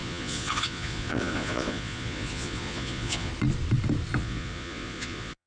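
Handling clicks and knocks from a Sea Foam aerosol can being fitted to its spray tube and set down: scattered sharp taps, with a cluster of several a little past the middle. The sound cuts off abruptly near the end.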